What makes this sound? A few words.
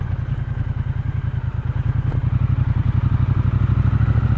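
motorcycle engine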